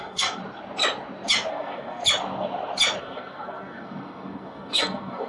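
Peregrine falcon chicks giving short, sharp begging calls, six in quick succession and one more a couple of seconds later, over a steady background hiss.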